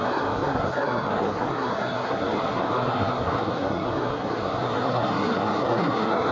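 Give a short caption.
Surf breaking and washing onto a sandy beach.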